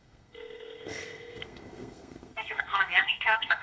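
A steady telephone tone of about a second comes through a phone's speaker while the call is put through. Near the end a representative's voice starts answering over the line, with the thin sound of phone audio.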